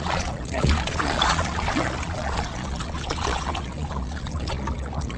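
River water lapping and swishing over a steady low rumble, with a few faint clicks, the clearest about a second in.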